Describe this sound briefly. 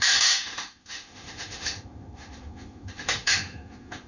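Small steel pieces being handled and set down on a steel welding table.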